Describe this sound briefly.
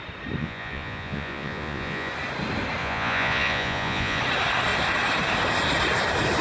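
Airbus A340's four turbofan engines as the airliner passes low overhead on final approach.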